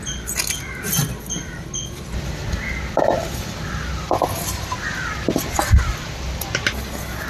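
Scattered light taps and clicks as fried tomatoes, garlic and chillies are tipped from a steel bowl into the pit of a granite grinding stone, with a couple of short ringing clinks from the bowl.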